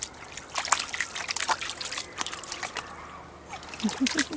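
Black Labrador puppy wading in shallow water among rocks, with irregular small splashes and trickling as her legs move through the water.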